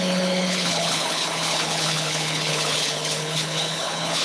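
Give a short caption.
Electric centrifugal juicer running as grapes are pushed into its feed chute and shredded. The motor's pitch steps down and back up several times as it is loaded, with several bursts of harsher grinding.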